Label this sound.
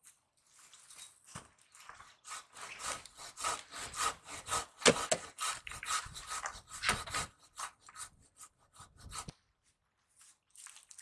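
hand saw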